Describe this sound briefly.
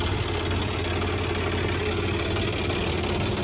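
Tractor engine running steadily under load while the rear wheel churns in loose soil and mud, the tractor stuck and trying to pull free.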